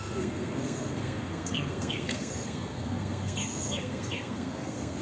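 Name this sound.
bird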